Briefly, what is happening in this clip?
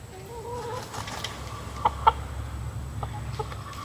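Backyard chickens clucking softly.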